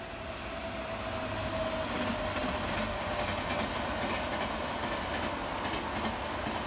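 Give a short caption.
Indian Railways express train, an electric locomotive hauling a long rake of red LHB coaches, passing at high speed. It grows louder as it approaches.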